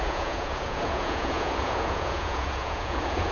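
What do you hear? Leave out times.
Steady splashing and churning of pool water from several swimmers kicking and stroking, over a constant low hum.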